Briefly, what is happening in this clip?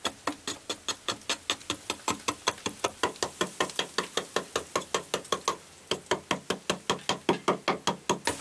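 Hand tool chipping into a soft rock wall to carve grooves.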